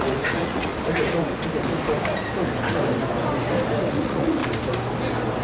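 Room tone of a lecture hall: low murmuring voices over a steady hum, with a few sharp clicks and knocks, the loudest about half a second in.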